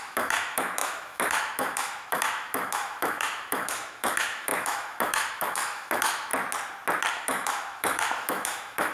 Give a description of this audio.
Table tennis training. We miss it in lockdown ...